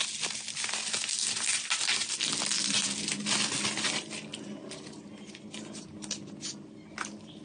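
Plastic bubble wrap crinkling and rustling as it is pulled off a small packaged item. Busy, with sharp crackles through the first half, then thinning to occasional soft rustles.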